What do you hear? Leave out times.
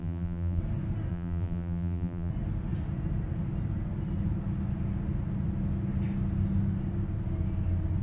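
Towboat's diesel engines running with a steady low drone, heard from inside the pilothouse while it pushes a tow of coal barges.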